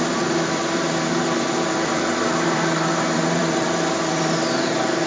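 Fortune Vturn 26 II CNC turning center running with a steady mechanical hum, several steady tones over a constant whir.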